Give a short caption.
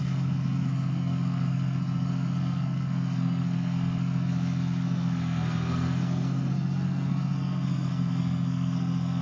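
Komatsu hydraulic excavator's diesel engine running continuously.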